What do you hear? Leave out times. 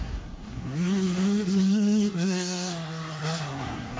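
125 cc two-stroke motocross bike engine revving hard, its pitch climbing and dropping back again and again as the rider works the throttle.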